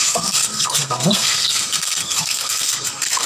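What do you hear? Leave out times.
Aluminium foil crinkling and rustling in many short crackles as metal tongs and a fork pull it open around a whole chicken.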